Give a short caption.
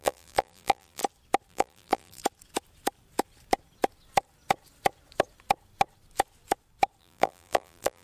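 Cleaver chopping fresh leafy greens on a wooden chopping block.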